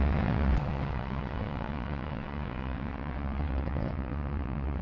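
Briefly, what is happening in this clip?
Outdoor street background noise.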